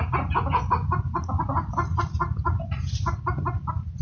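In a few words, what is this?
chicken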